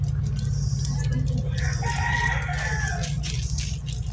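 A rooster crows once, starting about two seconds in and lasting over a second, over a steady low hum. Light clicking from puppies eating kibble runs under it.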